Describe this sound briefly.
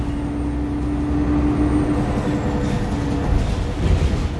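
Cummins L9 diesel engine of a 2021 Nova LFS transit bus, heard inside the passenger cabin while the bus is under way.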